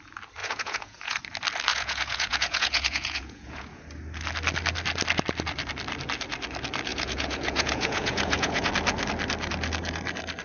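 Construction machinery hammering rapidly over a low engine drone, in two long stretches with a short break about three seconds in.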